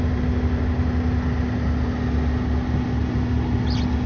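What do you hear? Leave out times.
A vehicle engine running steadily, a low, even drone.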